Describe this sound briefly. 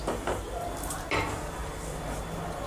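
Wooden spatula stirring thick green gram curry in a metal pot. A few faint knocks of the spatula against the pot.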